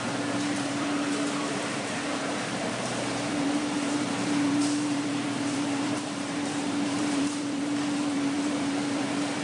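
Olive mill machinery at the receiving hopper and conveyor running continuously, a loud mechanical noise with a steady hum that grows stronger about two and a half seconds in.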